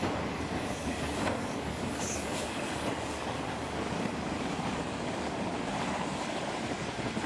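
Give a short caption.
Steel wheels of a freight train's autorack cars rolling past at speed.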